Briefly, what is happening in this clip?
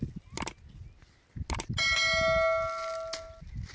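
Scattered sharp snaps and cracks of dry sticks being broken and fed to a small wood fire, with a few dull thuds.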